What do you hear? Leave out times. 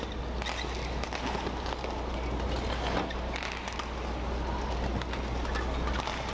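Badminton rally.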